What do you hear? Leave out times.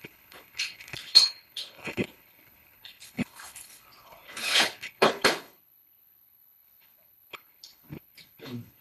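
Metal spoons and chopsticks clinking and scraping against rice bowls and a frying pan during a meal, in scattered irregular clinks with a few louder clatters.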